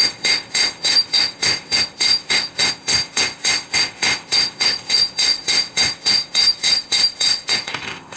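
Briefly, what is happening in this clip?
Hand hammer forging a knife blade on an anvil.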